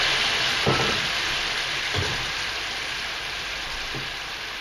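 Chanterelles sizzling and bubbling in a hot pan just deglazed with white wine. The hiss is loud at first and gradually dies down. There is a light knock about half a second in.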